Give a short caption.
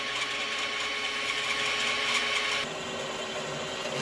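Metal lathe running while a metal bar is drilled and turned, a steady mechanical whine of motor and gears under the hiss of cutting.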